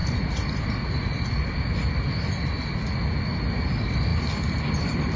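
Night insects trilling steadily in a high, even drone, over a low steady background rumble.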